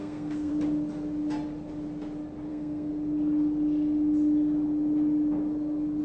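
Thyssen traction elevator car travelling between floors: a steady hum at one pitch, growing louder in the middle, with a sharp click near the end.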